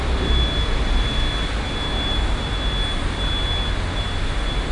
Sec., Xitun Rd., 台中市西屯區西墩里 - Under the highway
Traffic sound, Under the highway
Taichung City, Taiwan, March 2017